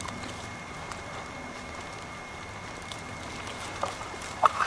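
A few short, sharp clucks from a turkey box call near the end, meant to sound like a hen turkey.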